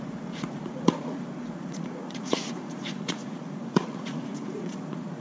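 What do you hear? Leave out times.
A tennis ball being struck by racquets and bouncing on a hard court during a rally.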